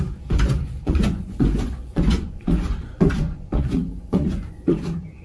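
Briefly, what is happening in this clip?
Footsteps of a person in flip-flops going down a wooden staircase.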